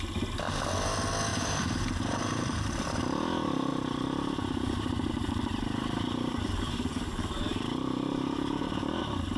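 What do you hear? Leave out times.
Pit bike's single-cylinder four-stroke engine running close to the microphone as the bike is ridden at low speed, the pitch rising and falling again and again with the throttle.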